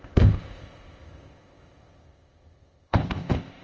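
Aerial firework shells bursting: one loud bang about half a second in that fades away slowly as it echoes, then three quick bangs in close succession near the end.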